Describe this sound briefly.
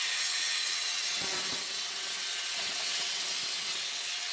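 Electric angle grinder with a cutting disc slicing through steel plate: a continuous harsh grinding hiss with a motor whine that rises and falls as the disc is loaded. The sound changes abruptly a few times where shots are cut together.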